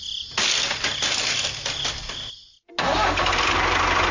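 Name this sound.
electric motor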